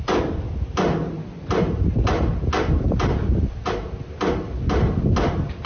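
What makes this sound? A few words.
hammer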